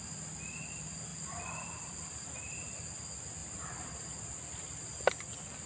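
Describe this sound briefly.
Steady high-pitched insect trilling.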